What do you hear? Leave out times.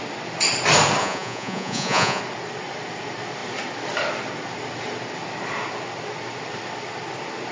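Scattered knocks and clinks of ceramic tile work, a hand tool chipping at broken tile pieces.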